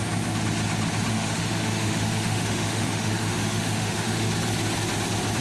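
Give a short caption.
Combine harvester running steadily while it cuts standing grain, a constant low engine hum.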